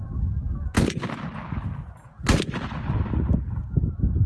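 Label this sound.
machine gun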